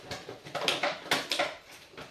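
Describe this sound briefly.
Hotpoint WMFUG 942 washing machine drum tumbling a wet load in water.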